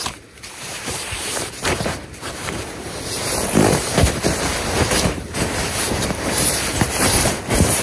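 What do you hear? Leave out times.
Nylon shell of a down sleeping bag rustling and swishing as it is spread out and smoothed over an inflatable sleeping pad.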